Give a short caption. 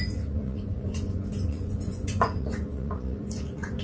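Metal chopsticks and spoons clicking and clinking against ceramic plates and bowls during a meal, many small irregular taps, over a steady low hum.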